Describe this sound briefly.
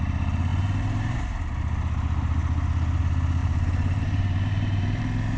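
KTM 790 Adventure's 799cc LC8c parallel-twin engine running on the road.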